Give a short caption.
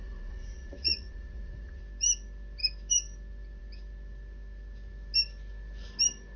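Newly hatched quail chicks peeping.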